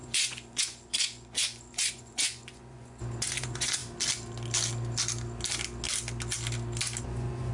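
Salt and pepper mills being twisted over raw T-bone steaks: a run of short ratcheting grinds, about two or three a second, with a short pause about two and a half seconds in. A steady low hum runs underneath.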